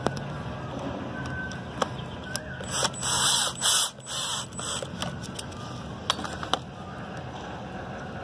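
Cordless drill-driver run briefly twice in quick succession about two and a half seconds in, turning a screw on the pump motor's wiring end, with a few light clicks of tools and wires being handled around it.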